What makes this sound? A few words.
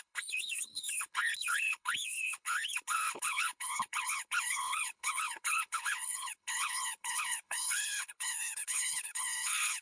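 predator call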